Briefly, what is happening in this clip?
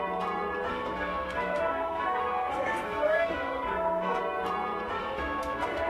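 A ring of six church bells (16 cwt, tenor in E) being change-rung, heard from the ringing chamber below: a steady, unbroken run of bell strokes in turn. The tenor bell is badly oddstruck, so its strokes fall unevenly in the rhythm.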